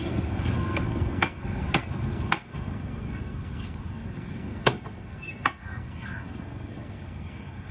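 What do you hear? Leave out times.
Roadside ambience.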